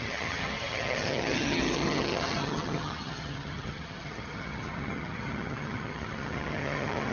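A motor vehicle's engine passing close on the street, swelling to its loudest about one and a half seconds in and fading, over steady city traffic noise.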